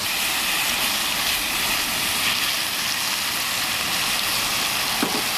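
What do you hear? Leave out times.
Marinated steak sizzling in a cast iron skillet over a propane camp stove, a steady hiss.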